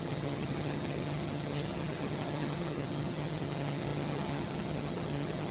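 Steady rushing noise of a robotic paint spraying booth, with a low hum underneath and a faint brief hiss about two seconds in.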